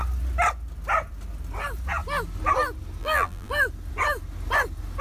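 A dog barking over and over, about two barks a second, over a steady low rumble.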